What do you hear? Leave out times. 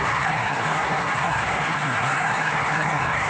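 Nissan turbo-diesel engine of a 125 kVA generator set running steadily at constant speed, a level machine drone with a steady low hum.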